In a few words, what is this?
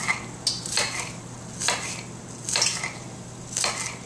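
knife chopping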